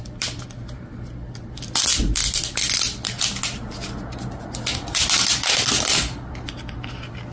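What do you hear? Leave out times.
The wrapper of a small plastic toy capsule being slit with a pointed metal tool and peeled off by hand: crinkling and tearing in several bursts.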